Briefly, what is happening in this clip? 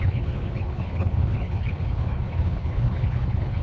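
Songbirds chirping and singing over a low steady rumble.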